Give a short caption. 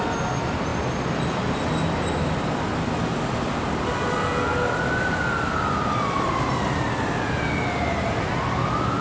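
Steady city street traffic noise.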